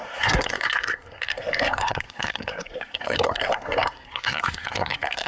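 Underwater bubbling and gurgling heard through a GoPro's waterproof housing, full of irregular clicks and crackles as bubbles and water stir around the camera.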